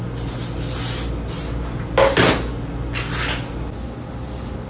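Disinfecting wipe rustling as it is pulled from its soft pack and rubbed over a wooden cabinet front, in short bursts. A sharp double knock about two seconds in.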